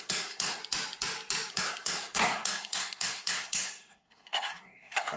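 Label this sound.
hammer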